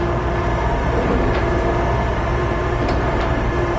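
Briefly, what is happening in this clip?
Okamoto ACC-1224DXV hydraulic surface grinder running with a steady hum from its 5 HP spindle motor and hydraulics, with a few faint ticks scattered through. The grinder is in its automatic cycle, making empty spark-out passes.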